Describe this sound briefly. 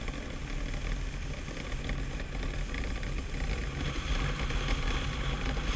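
Steel runners of a DN iceboat rumbling and hissing steadily over flat ice while it sails, mixed with wind on the microphone.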